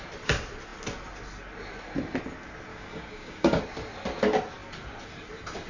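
An Upper Deck The Cup hockey box's metal tin and cardboard inner box being handled: a series of light knocks and clicks, the loudest about three and a half seconds in, followed by a few quick ones just after.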